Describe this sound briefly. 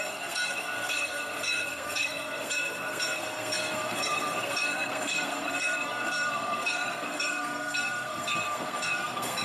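Diesel engine of a 1954 Baldwin RS-4-TC switcher locomotive running steadily, heard close up at its open engine-compartment doors.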